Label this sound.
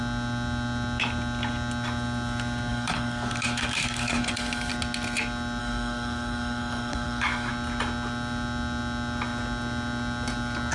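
lamp ballast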